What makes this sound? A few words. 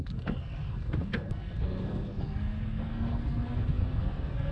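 wind noise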